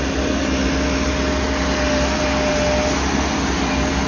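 XCMG XE135B hydraulic excavator running steadily as it works: a constant low engine drone with a faint whine that fades about two and a half seconds in.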